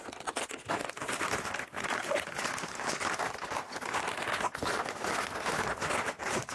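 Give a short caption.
Packaging being unwrapped by hand.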